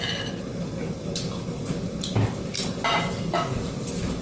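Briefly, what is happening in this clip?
Tableware clinking now and then: spoon and dishes knocking against ceramic bowls and plates in about half a dozen light, separate clinks.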